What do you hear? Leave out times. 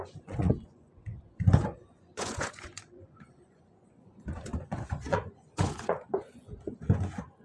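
Plastic bag rustling and crinkling as spiky kamansi (breadnut) fruits are packed into it.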